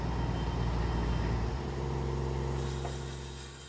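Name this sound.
diesel engine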